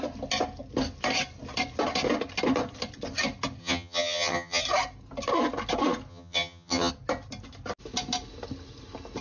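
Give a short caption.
A steel spoon scraping and knocking against the inside of an aluminium pressure cooker as masala and chicken are stirred, over a faint frying sizzle.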